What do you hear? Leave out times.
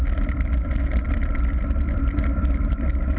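Steady wind rush buffeting the microphone of a camera moving at speed, over the rumble of wheels rolling on a rough paved road.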